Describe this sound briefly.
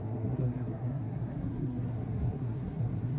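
Volkswagen Golf 8 GTI Clubsport's turbocharged 2.0-litre four-cylinder heard from inside the cabin at speed, over a steady rush of road and wind noise.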